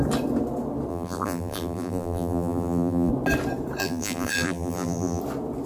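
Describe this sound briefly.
Metal spoon clinking and scraping against a ceramic plate between mouthfuls, with chewing.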